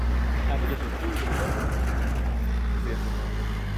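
Engine of a truck-mounted forklift running steadily as it drives across a dirt yard, a deep, even drone.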